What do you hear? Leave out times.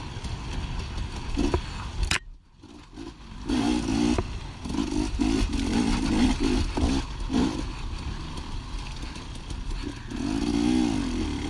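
250-class off-road motorcycle engine ridden hard, its pitch climbing and falling again and again as the throttle is worked through the gears, with clatter and knocks from the rough trail.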